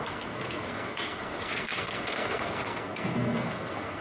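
Foil wrapper being peeled off a chocolate bar, crinkling in a few sharp rustles over the first two and a half seconds.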